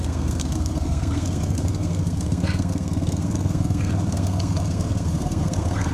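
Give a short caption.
Steady drone of several motorcycle engines running close behind racing bullock carts, with men's shouts breaking in now and then.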